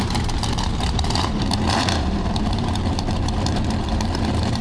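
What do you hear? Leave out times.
Mega truck engine running at full throttle through a mud bog, its pitch held high and wavering as the tyres churn.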